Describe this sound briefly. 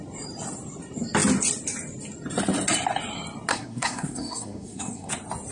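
Scattered light clicks and plastic knocks from handling the oil bottle, funnel and filler area in a car's engine bay.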